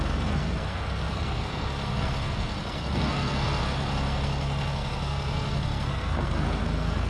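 Ford 4000 diesel tractor engine running steadily, rising a little in pitch and level about two and a half seconds in. The sound cuts off abruptly near the end.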